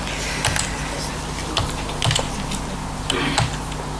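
A handful of faint, scattered laptop key clicks over quiet room tone, made while the presentation slide is being advanced.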